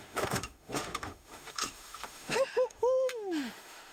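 Metal seat-rail frame from a VW Golf Mk2 clanking and knocking as it is handled and lifted. After that, a man makes a wordless vocal sound: two short notes, then a longer one that rises slightly and slides down.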